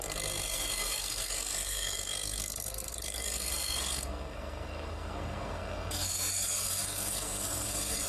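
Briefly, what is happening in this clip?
Electric bench grinder running while a steel meat cleaver blade is pressed against its abrasive stone wheel, grinding the blade in passes.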